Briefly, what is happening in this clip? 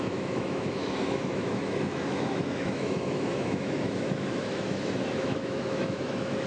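Steady engine drone with a constant whine on one pitch, from running aircraft or ground equipment on the apron.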